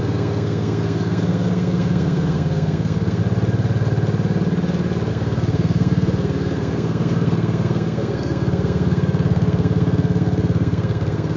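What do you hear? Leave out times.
Small gas engine of a walk-behind machine roughing up lawn turf, running steadily as it is pushed across the grass, with a faint steady high whine above the engine hum. The sound swells and dips a little as the machine moves.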